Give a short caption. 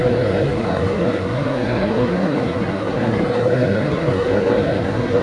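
Airliner cabin noise on final approach: the steady rush of the jet engines and airflow heard from a window seat, with a constant whine running through it.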